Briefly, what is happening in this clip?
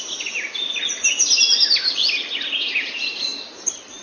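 Birds chirping and calling in quick, varied phrases, with several stretches of a high, steady buzzing trill.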